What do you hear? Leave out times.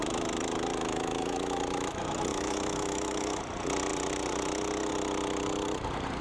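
Go-kart's small single-cylinder four-stroke engine running hard, heard close up from the driver's seat. Its pitch keeps rising and falling, with several short drops where the throttle is lifted for corners before it picks up again.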